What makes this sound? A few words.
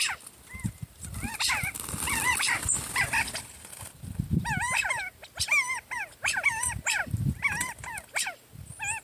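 animal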